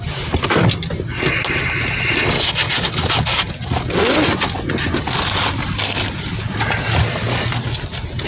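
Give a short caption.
Plastic DVD cases being handled and shuffled by hand: scattered clicks, taps and rattles.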